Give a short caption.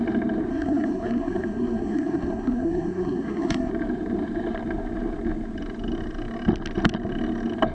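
Steady rumbling noise of riding a bicycle along a paved road, wind and road rumble heard through an action camera, with a few short sharp knocks from bumps along the way.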